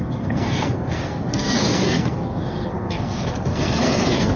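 A box cutter scraping and slicing along the packing tape and cardboard seam of a large shipping box, with cardboard rubbing, in several stretches of louder scraping.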